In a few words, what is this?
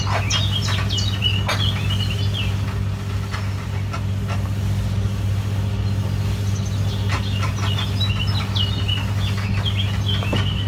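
bird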